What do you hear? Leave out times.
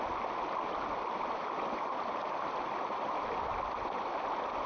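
Shallow river water rushing over rocks in a small rapid: a steady, even rush of water.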